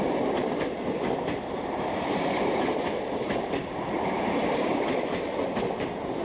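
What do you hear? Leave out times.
An electric-locomotive-hauled passenger train passes close by, its wheels clattering over the rail joints as the coaches roll past.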